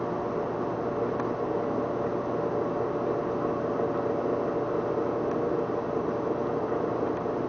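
An air conditioner and an electric fan running together: a steady noise with a faint steady hum.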